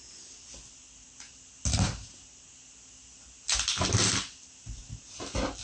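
Baseball trading cards handled on a tabletop: a sharp knock about two seconds in, then a run of clicks and rustles as a stack of cards is picked up and set down.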